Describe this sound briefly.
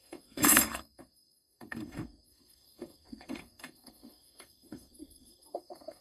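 Insects chirping steadily in a high, pulsing drone.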